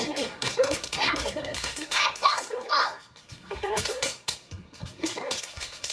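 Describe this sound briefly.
Bubble wrap popping in quick, dense pops as children run and stomp along a strip of it on the floor, with children's squeals and laughter over it.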